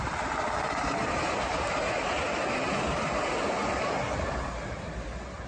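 A Great Western Railway Intercity Express Train passing through the station at speed. Its noise builds about a second in, holds steady, then fades away near the end.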